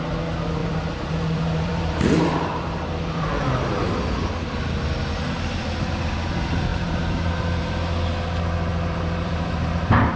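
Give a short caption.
Komatsu PC210LC-11 excavator's diesel engine running at a steady speed while the boom and arm are worked.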